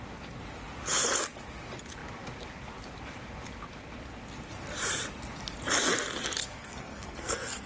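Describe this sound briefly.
Close-up eating sounds of a person biting and chewing prawns in spicy sauce.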